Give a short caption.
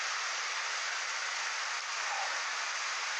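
Mountain stream water rushing steadily over a shallow, rocky riffle.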